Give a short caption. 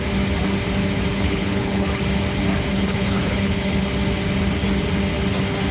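1998 Vollenweider textile shearing machine running: a loud, steady mechanical hum with a strong low tone and fainter higher tones over an even machine noise.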